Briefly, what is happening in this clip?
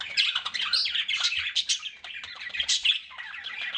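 Pet budgerigars chirping, a dense, unbroken stream of short, quickly changing notes.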